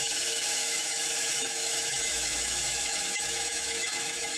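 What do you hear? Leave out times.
Bench grinder running with a 150 mm wire wheel fitted: a steady motor whir with a strong hiss.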